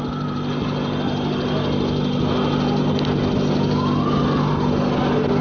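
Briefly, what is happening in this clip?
Steady low hum under a haze of background noise that grows slightly louder.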